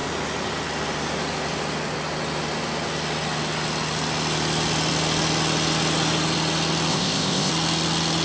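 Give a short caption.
Radio-controlled scale excavator's motor running with a steady pitched hum.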